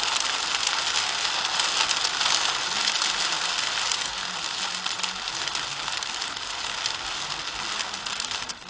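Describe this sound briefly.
Dense crackling hiss of rain and tyres on a wet road, heard from inside a moving car through a dashcam's microphone.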